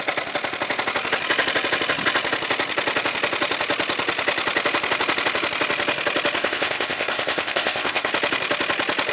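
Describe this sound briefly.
The 75cc engine of a Qualcast Commodore reel mower running, a fast, steady popping exhaust beat; it has compression again after its valves were lapped and the cylinder deglazed.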